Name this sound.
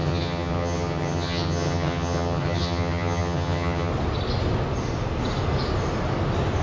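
birds and train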